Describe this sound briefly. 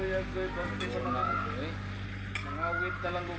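Metal spatula stirring and tossing shredded bamboo shoots and meat in an aluminium wok, with the food frying.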